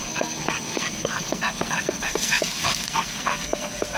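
Pitbull panting quickly and evenly, about three to four breaths a second.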